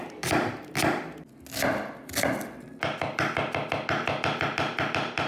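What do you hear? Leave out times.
A Samura chef's knife chopping on a wooden cutting board. It starts with slower, uneven cuts through red onion.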